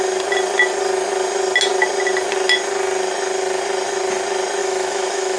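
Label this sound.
stand mixer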